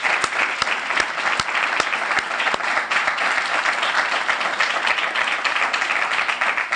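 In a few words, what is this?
audience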